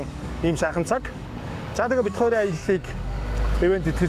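A person speaking in short phrases over road-traffic noise, with a low rumble that builds near the end.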